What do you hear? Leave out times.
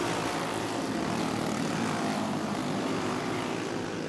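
A pack of racing karts running flat out together, their Briggs & Stratton Animal single-cylinder engines buzzing at high revs. The drone swells and fades and the pitch rises and falls as the karts pass and work through the turns.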